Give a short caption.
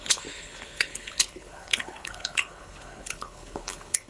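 Close-up eating sounds of honeycomb and popping boba being chewed: irregular wet mouth clicks and small pops.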